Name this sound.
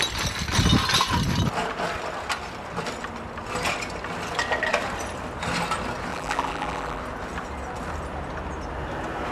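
street ambience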